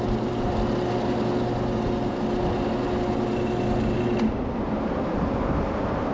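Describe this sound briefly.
Grizzly G0462 variable-speed wood lathe running at about 620 rpm, a steady motor whine under the hiss of a sanding pad held against the spinning wood.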